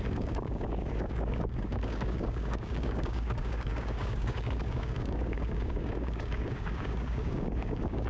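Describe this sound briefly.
Wind buffeting the microphone: a loud, steady rumble with a rushing hiss that runs on without a break.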